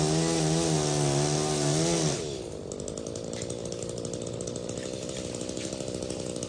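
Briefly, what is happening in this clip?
Gas chainsaw cutting up a crepe myrtle.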